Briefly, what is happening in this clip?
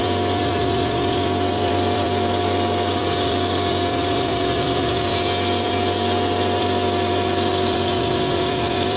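1987 Wood-Mizer LT40 band sawmill finishing a cut through a maple log: the blade and engine run under load with a steady whine.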